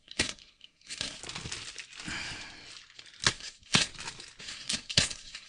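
Plastic mailer bag being slit with a utility knife and torn off a cardboard box: crinkling and tearing plastic, broken by several sharp snaps.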